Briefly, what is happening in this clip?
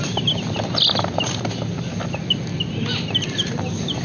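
Baby chicks peeping: a continual stream of short, high cheeps, a few of them louder, over a steady low hum.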